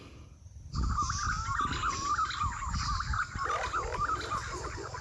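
Birds calling outdoors, a dense chorus of short chirps that starts abruptly about half a second in, with lower repeated call notes joining from about the middle and a low rumble underneath.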